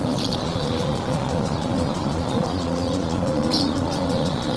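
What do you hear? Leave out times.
Swallows and house martins twittering in short, scattered high chirps over a steady background rumble of distant traffic.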